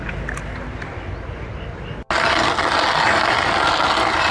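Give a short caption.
Coffee grinder grinding whole coffee beans: a few faint clicks.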